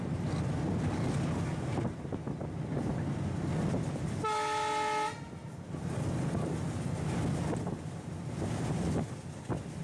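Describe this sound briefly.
Sri Lanka Railways Class M10 diesel locomotive running along the line, its steady running noise mixed with scattered clicks of the wheels over the track.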